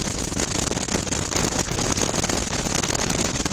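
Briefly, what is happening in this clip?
2019 Suzuki V-Strom 650's V-twin engine running at steady road speed, mixed with wind rushing over a helmet-mounted camera.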